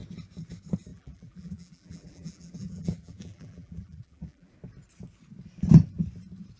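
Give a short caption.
Utility knife cutting and scraping, an irregular scratching and rubbing.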